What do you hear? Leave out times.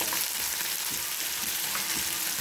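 Chopped onions and green chillies sizzling in hot oil in a pan.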